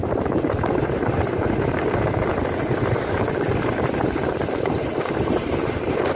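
Wind rumbling and buffeting on the microphone, steady and crackly, with no clear separate event.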